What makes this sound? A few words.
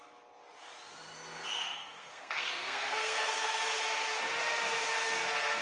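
angle grinder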